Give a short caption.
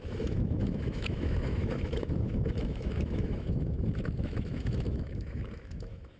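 Mountain bike ridden fast downhill on a dirt forest trail: a loud rumble of wind on the microphone and tyres on the ground, with repeated knocks and rattles of the bike over bumps.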